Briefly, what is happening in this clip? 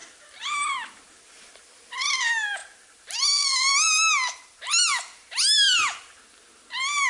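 Newborn kitten crying.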